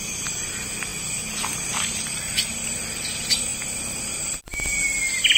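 Steady chorus of forest insects with a few faint clicks. About four and a half seconds in there is a brief low thump, then a bird sings a clear whistled note followed by a rapid pulsing trill.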